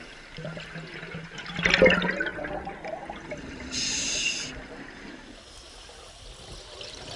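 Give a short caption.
Scuba regulator exhalations heard underwater through a camera housing.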